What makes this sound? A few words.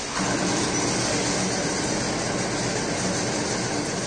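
wire mesh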